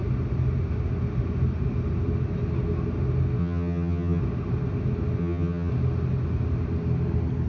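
ATR 72 turboprop engine and propeller running at low power while the aircraft taxis, heard from inside the cabin beside the wing: a steady low drone with a constant hum in it.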